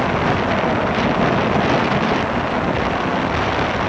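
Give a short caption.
Motorcycle engine running at riding speed, its pitch rising and falling gently, under heavy wind noise on the microphone.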